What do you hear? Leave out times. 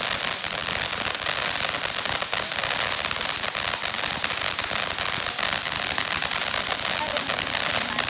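Ground fountain firework spraying sparks: a steady hiss thick with many small rapid pops from its crackling stars.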